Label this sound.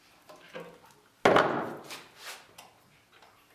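cloth wiping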